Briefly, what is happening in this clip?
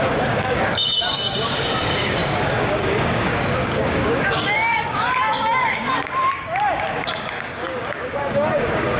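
Indoor volleyball in a large hall.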